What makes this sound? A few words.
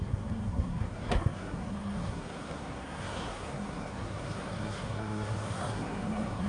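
car engine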